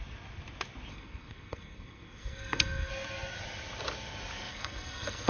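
A few sharp clicks and knocks from a chainsaw being handled and worked on with its top cover off, over a low background rumble; the loudest knocks come about three seconds in and just before the end.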